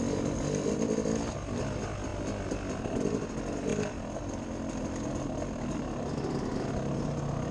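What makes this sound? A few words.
dirt bike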